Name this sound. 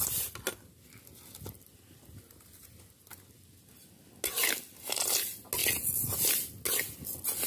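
stirring rice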